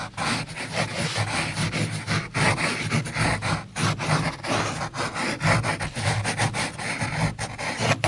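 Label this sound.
pencil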